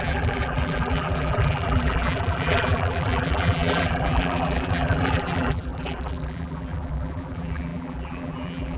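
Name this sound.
heat gun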